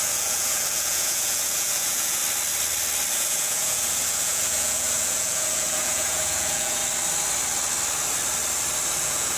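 CNC-converted knee milling machine running a program: a steady hiss over the hum of its motors, with a faint tone rising slightly about five seconds in.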